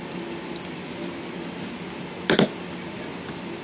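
A single computer mouse click, a quick press and release about two and a half seconds in, over faint steady room hum.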